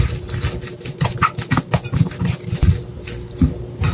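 Wooden chopsticks tossing a dressed salad in a stainless steel bowl: faint, irregular clicks and taps of the chopsticks against the bowl.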